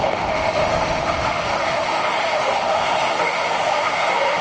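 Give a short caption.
Plastic toy ice cream car pushed by hand along a concrete wall: a steady rolling rattle from its plastic wheels and body, shifting abruptly in level and tone a few times.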